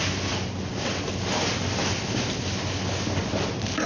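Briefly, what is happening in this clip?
Rustling of a plastic bag and raw chicken scraps as they are tipped by hand into a woven sack.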